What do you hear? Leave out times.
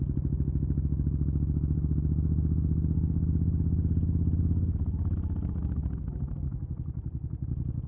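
2003 Suzuki Intruder 1400's V-twin engine running through Vance & Hines Classic II pipes while riding, a steady, closely spaced exhaust beat.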